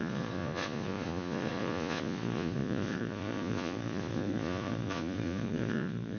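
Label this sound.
motorcycle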